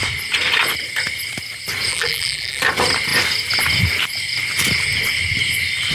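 Crickets and other night insects chirping steadily in a high chorus, with scattered sharp clicks and a few low thumps of movement close by.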